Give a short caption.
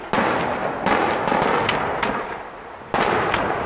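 Fireworks display.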